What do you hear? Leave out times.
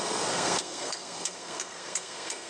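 A light hammer tapping metal pins upward out of a bandsaw's table pin bar.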